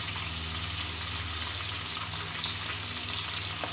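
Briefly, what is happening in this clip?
Coated prawns deep-frying in hot oil in a wok: a steady sizzle with fine crackling, and a few sharper clicks.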